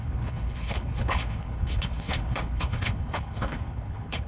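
Tarot cards being handled and shuffled by hand: a run of about a dozen sharp, irregular card snaps and flicks lasting about three seconds, over a steady low rumble.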